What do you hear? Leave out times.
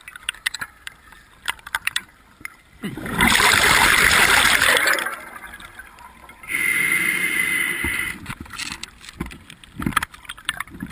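Scuba diver breathing through a regulator underwater.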